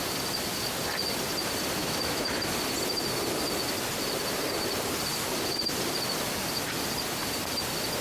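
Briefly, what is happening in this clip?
A steady, high-pitched insect chorus trilling without pause, with a few soft clicks and rustles scattered through it.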